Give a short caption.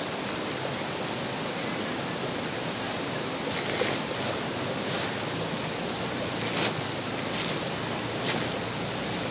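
A steady rushing noise throughout, with scattered short crackles as woven plastic sacks are unrolled and handled.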